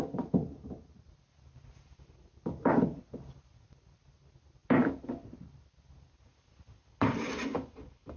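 Solid beech-wood Cuboro marble-run cubes being set down and knocked against one another: small clusters of hollow wooden knocks about every two seconds. About 7 s in comes a brief scrape of a block being slid into place, then two light taps.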